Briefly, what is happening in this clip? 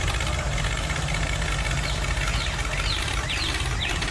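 Tractor engine running steadily with a deep, heavy low end.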